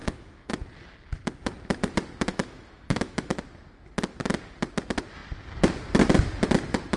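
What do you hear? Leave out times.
Fireworks display.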